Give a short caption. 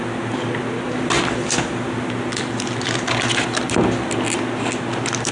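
Clear plastic sleeves on vinyl record jackets crinkling as the albums are handled and swapped, with scattered rustles and a few sharper knocks of cardboard jackets.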